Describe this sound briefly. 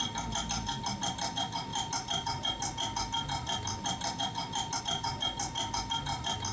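Alarm bell ringing.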